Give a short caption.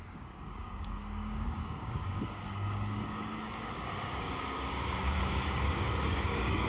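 Diesel trains running through a station.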